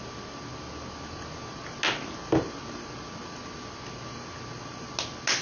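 Handling of a small glass specimen vial and its snap cap on a benchtop: two pairs of short, sharp clicks, about one and a half seconds in and about four and a half seconds in, over faint room tone.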